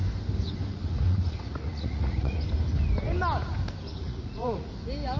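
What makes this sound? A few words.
voices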